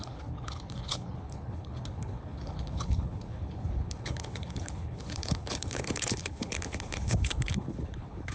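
Irregular clicks, crinkles and scrapes of hand work on parts in an engine bay, over a steady low rumble. The clicks grow denser after the middle, with a sharp knock and a short burst near the end.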